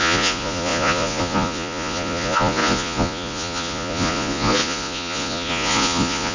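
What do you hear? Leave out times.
Footsteps and rustling in the woods, broken by scattered sharp snaps and knocks.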